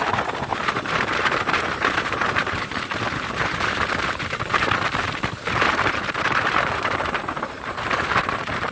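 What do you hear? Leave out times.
Wind buffeting the microphone of a phone carried on a moving motorcycle, a loud ragged rushing over the vehicle's running and road noise.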